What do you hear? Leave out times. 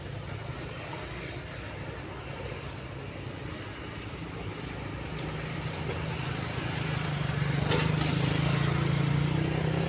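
Heavy diesel engines of an excavator and a crawler bulldozer running steadily under load.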